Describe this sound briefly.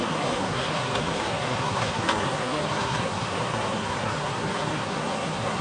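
Diesel engine of an ASV RT-120F tracked skid steer running steadily as the machine moves off the trailer deck.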